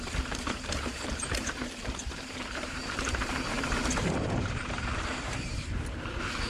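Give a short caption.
Mountain bike riding fast down a hard-packed dirt trail: wind rushing over the camera microphone and tyres rumbling on the dirt, with the rear hub's freewheel ratcheting while coasting. The steady noise briefly dips several times.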